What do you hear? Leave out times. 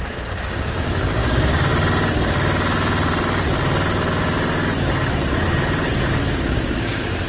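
Heavy truck's diesel engine running steadily at low revs as it slowly hauls a low-loader trailer carrying a train car.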